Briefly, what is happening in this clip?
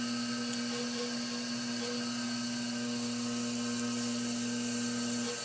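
Electric potter's wheel motor humming steadily as it spins.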